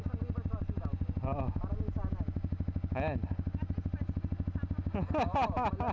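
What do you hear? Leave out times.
Dirt bike engine idling steadily close by, an even low-pitched run of firing pulses that never changes speed, with people talking and laughing over it.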